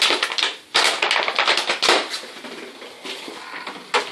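Plastic water bottle crackling and clicking as a puppy plays with it, in dense bursts that ease off in the middle and pick up again near the end.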